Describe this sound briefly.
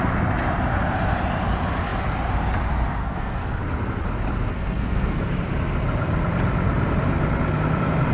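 Mack trucks on the road: heavy diesel engines running hard with pitch climbing as they accelerate, broken by sudden cuts.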